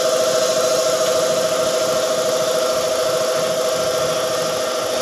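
A motor running steadily with a constant hum and an even hiss over it.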